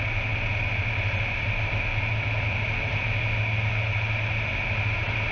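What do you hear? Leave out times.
Air Tractor 402B's Pratt & Whitney Canada PT6A turboprop at takeoff power, heard from inside the cockpit: a steady, deep propeller drone with a steady high turbine whine, through the takeoff run and lift-off.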